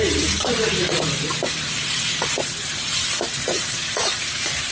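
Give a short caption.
Chicken frying and sizzling in a large metal pot over a wood fire.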